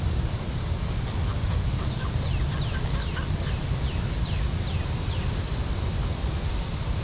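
A bird singing a quick run of about ten down-slurred whistled notes, roughly three a second, over a steady low rumble.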